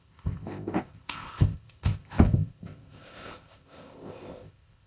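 A cardboard board book being closed and set down by gloved hands: a series of soft knocks and rustles of handling, loudest about two and a half seconds in.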